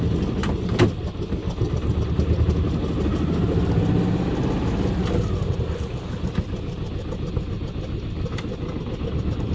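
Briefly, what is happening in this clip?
Sailboat's inboard engine running steadily as the yacht motors along.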